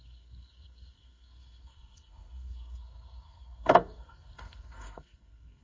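Rusty hand saw and its loose wooden handle being handled against a steel bench vise: faint rubbing, then one loud knock a little over three and a half seconds in, and a softer scrape about a second later.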